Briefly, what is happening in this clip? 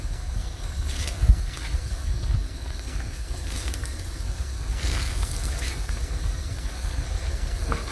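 Thick tomato stew bubbling and spitting as it fries in a stainless steel pan, with scattered pops and a few sharp knocks.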